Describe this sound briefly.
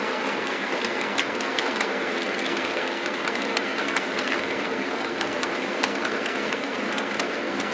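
HO-scale model trains running on the layout's track: a steady hum from the small electric locomotive motors, with many small clicks of wheels over rail joints.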